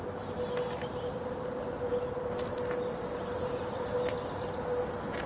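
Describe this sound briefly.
Outdoor dawn ambience.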